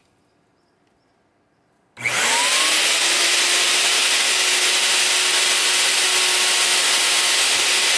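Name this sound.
router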